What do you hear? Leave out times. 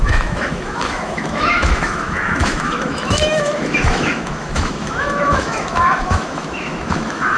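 Children's voices, faint and indistinct, calling and chattering, with scattered clicks and rustles of footsteps on a woodland path.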